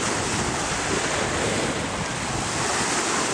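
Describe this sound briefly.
Small sea waves washing at the shore, with wind buffeting the microphone.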